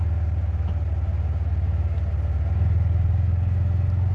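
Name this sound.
UTV engine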